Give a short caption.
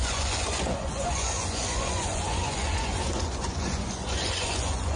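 Electric drive motors of RC rock crawlers, a Redcat Gen8 Scout II and a Danchee RidgeRock, whining as they crawl over rocks, the pitch rising and falling with the throttle. Scattered clicks and scrapes of tyres on rock and leaf litter come through.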